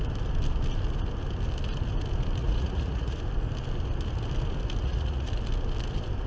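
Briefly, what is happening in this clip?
Steady road noise of a car driving at highway speed on a wet road, its tyres hissing on the wet pavement, heard from inside the cabin.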